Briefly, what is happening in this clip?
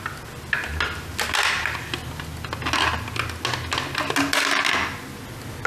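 Chunky plastic shape blocks clicking and knocking against a plastic toy shape sorter as they are handled and fitted into its holes, a scattering of sharp clicks at irregular moments.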